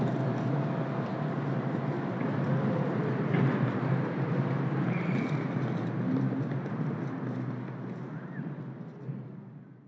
Church of St. Anne, Kraków, Poland - (869 AB) Carillon
AB stereo recording of Carillon of Church of St. Anne at 6 pm on Sunday.
Recorded with a pair of Sennheiser MKH 8020, 17cm AB, on Sound Devices MixPre-6 II.
województwo małopolskie, Polska